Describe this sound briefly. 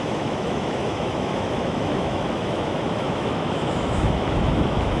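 Ocean surf washing steadily onto a sandy beach.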